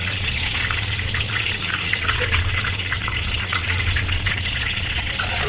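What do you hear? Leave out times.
Water running steadily, as from a kitchen tap into a sink, with a constant low hum beneath it.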